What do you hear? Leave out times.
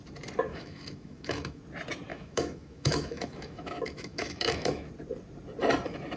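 Small metal clicks and scraping from the insert of a giant replica tabletop Zippo lighter being handled as its flint-spring screw is turned in. Scattered clicks throughout.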